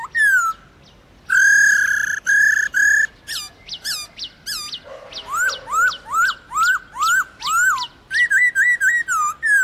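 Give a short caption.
Black-throated laughingthrush singing.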